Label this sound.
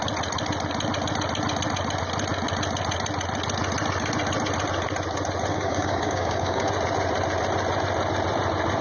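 motorcycle engine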